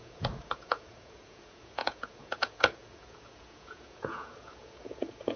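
Freeze-dried astronaut ice cream sandwich crunching in scattered sharp cracks as it is bitten and chewed; it is very hard to bite.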